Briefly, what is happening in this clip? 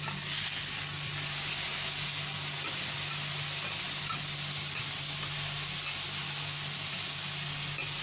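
Cubes of beef searing on a flat steel teppanyaki griddle: a steady sizzle, with scattered sharp taps and scrapes of a metal spatula on the plate as bean sprouts are pushed about. A low steady hum runs underneath.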